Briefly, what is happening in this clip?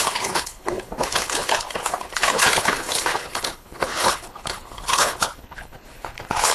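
Clear plastic blind-bag packaging crinkling and crackling as it is torn open and rummaged through to take out a small toy figure.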